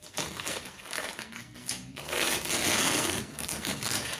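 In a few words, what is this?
masking tape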